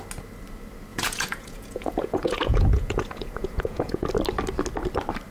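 Swallowing water from a plastic bottle, then wet mouth clicks and smacks made close to a microphone, with a low thump nearly three seconds in.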